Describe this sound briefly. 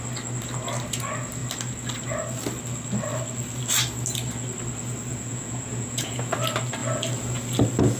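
Eating sounds at close range: chewing, lip smacks and finger-licking over roasted chicken eaten by hand, with many small scattered clicks.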